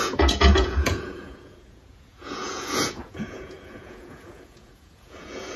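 Soft rustling and brushing of a scarf fabric head wrap being tugged down and adjusted by hand, loudest with a few small knocks in the first second, then in two softer spells.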